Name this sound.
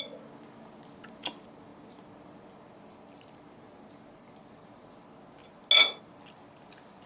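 fork and plate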